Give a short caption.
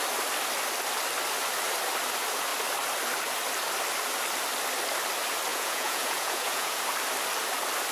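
Waterfall and its stream rushing over rocks.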